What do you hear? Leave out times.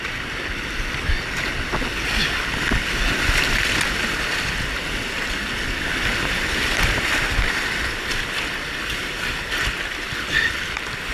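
Whitewater rapids rushing steadily around an inflatable kayak, with a few sharp knocks and splashes scattered through.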